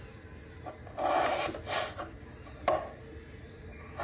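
Kitchen knife cutting a raw, skin-on potato into wedges on a bamboo cutting board: rasping cuts between one and two seconds in, then one sharp knock of the blade on the board near three seconds in.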